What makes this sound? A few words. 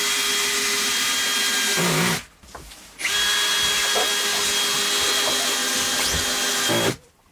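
drill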